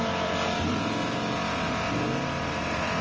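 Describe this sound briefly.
Off-road 4x4 engines running hard under load, revving up and down, as two vehicles climb through mud coupled together, one towing the other.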